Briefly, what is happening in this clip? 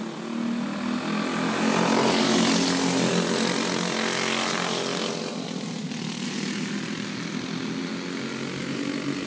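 Racing karts at speed, several small engines running together.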